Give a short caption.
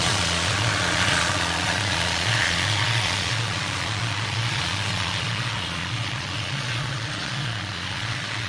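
Diesel locomotives, including Illinois Central 6250, running past with a deep engine rumble that fades steadily as they pull away down the track.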